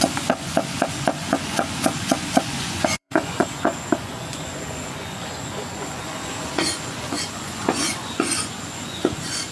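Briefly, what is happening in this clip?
Cleaver chopping garlic cloves on a round wooden chopping board: a few scattered knocks.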